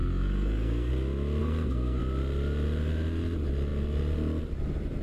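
BMW R1300 GS's 1300 cc boxer twin accelerating hard from about 20 to 60 mph, its pitch climbing through the revs with two upshifts, 2nd to 4th gear, about one and a half seconds in and near the end, with wind noise over the bike.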